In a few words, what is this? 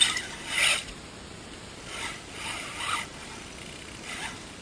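RC car motor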